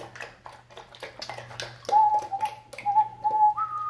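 Airedale Terrier puppies' claws ticking and clicking on a tiled floor as they scramble about. From about two seconds in, a high, thin puppy whine is held in short stretches and rises in pitch near the end.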